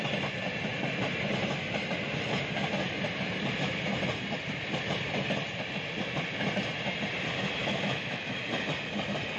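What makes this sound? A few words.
freight train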